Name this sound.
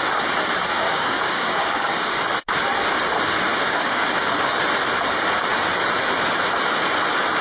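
rain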